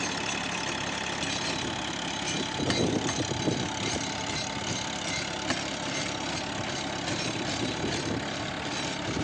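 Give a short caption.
John Deere 36 hp compact tractor's diesel engine running steadily under load, driving a rotavator through the soil.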